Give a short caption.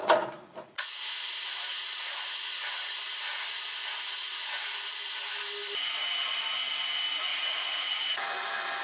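Metal lathe turning a small steel part.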